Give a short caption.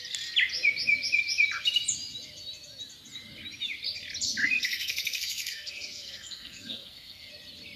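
Common nightingale singing.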